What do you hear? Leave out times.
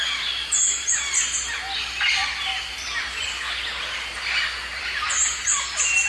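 A chorus of birds calling and chirping, many voices overlapping.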